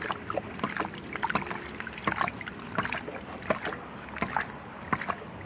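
Homemade hydraulic ram pump running: its PVC check valve, fitted as the waste valve, clacks shut over and over, about three sharp clacks a second, with water spurting and splashing from it.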